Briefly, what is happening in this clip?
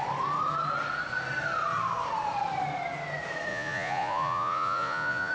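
A siren wailing.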